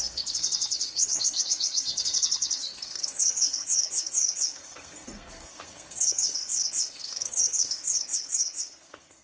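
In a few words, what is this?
white-eye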